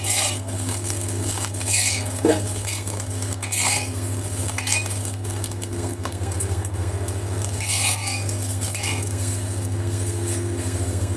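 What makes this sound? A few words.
frying pan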